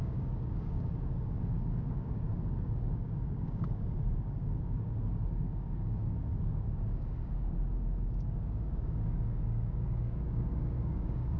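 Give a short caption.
VW Golf GTD's 2.0-litre TDI diesel engine and road noise while the car drives along at a steady pace: an even low rumble.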